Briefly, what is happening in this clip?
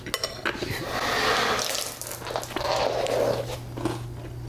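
A person chewing a mouthful of crunchy marshmallow cereal with milk, with repeated crunching bites over a steady low hum.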